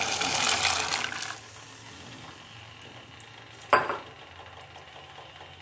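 Shelled green peas poured into a steel pot of boiling water: a splashing rush for about a second and a half, then a faint steady hiss. A single sharp knock about four seconds in.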